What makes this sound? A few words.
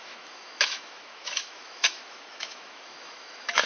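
chopping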